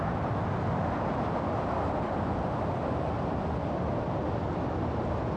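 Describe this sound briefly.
City street traffic: a steady rush of passing cars.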